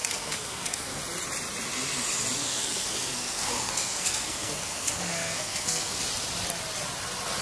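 Steady rushing whir of 00 gauge model trains running on the layout's track, with faint voices in the background.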